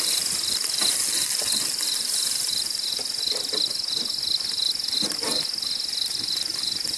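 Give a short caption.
Crickets chirping in a steady pulse over faint crackling as chicken grills on a wire grate over charcoal.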